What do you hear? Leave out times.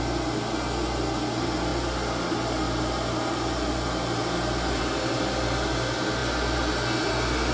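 Steady hum of machinery running in a boat's engine room.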